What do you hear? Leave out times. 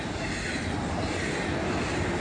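Double-stack intermodal freight cars rolling past close by, loud and steady, their wheels clattering in a regular rhythm over the rails with a recurring high wheel squeal.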